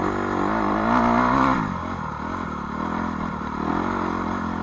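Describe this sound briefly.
Dirt bike engine revving up and easing off over and over as the bike is ridden, its pitch rising and falling with the throttle.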